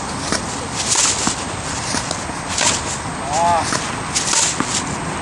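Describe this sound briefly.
Tennis balls being struck by racquets.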